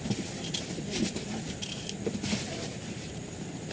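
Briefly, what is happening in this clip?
A handful of sharp taps and knocks as the drone's LiPo battery is handled and put down on a work table.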